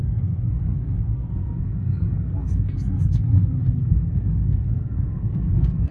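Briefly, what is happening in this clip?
Car driving, heard from inside the cabin.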